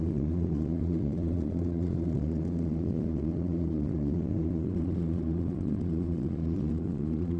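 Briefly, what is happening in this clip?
Boeing 737-800's CFM56-7B turbofan engines at takeoff thrust, heard inside the cabin as a loud, steady deep rumble through the takeoff roll and into the initial climb.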